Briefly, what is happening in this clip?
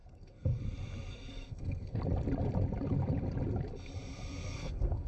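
Scuba diver breathing through a regulator underwater.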